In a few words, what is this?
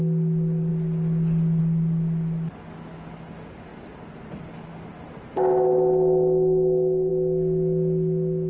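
temple bell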